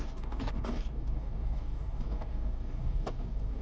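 Kia mini truck driving slowly, heard from inside the cab: a steady low engine and road rumble, with one sharp click a little over three seconds in.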